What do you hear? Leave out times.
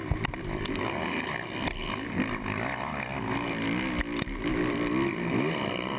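Kawasaki KFX450R quad's single-cylinder four-stroke engine under race load, its pitch climbing and dropping over and over as the rider accelerates, shifts and lets off, with wind rushing over the on-board camera microphone.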